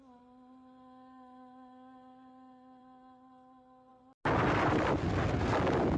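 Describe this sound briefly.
A voice hums one long, steady note.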